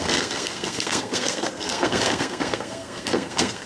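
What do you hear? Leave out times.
A plastic shopping bag rustling and crinkling as a hand rummages through it, with the light knocks of a cardboard box being handled.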